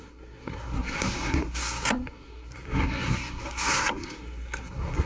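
Hand-worked PVC sand shrimp pump drawing wet sand and water out of a burrow: sucking, gurgling strokes, each ending in a sharp pop, three of them about two seconds apart.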